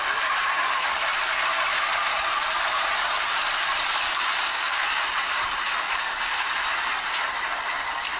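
Steady street noise: a continuous hiss with a few faint scattered clicks and rattles.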